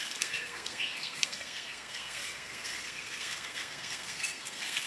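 Garden hoe chopping into loose soil, a few faint scattered knocks, over outdoor ambience with faint bird chirps.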